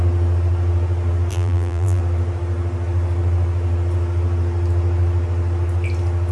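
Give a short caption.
A steady low hum throughout, with a few faint water drips and small plops in a filled bathtub scattered through it.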